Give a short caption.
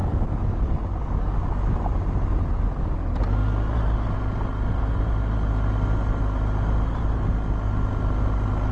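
Motorcycle riding on a dirt road: engine running under steady riding noise.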